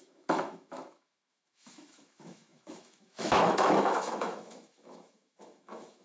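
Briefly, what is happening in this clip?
A chewing bone knocking and clattering on a wooden plank floor as a puppy plays with it: a string of irregular short knocks.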